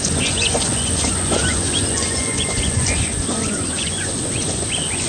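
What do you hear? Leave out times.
Goslings peeping: many short, high calls in quick succession, with a few softer, lower calls among them.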